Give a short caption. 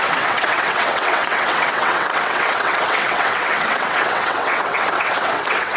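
Audience applauding.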